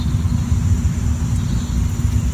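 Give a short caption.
Steady low outdoor background rumble.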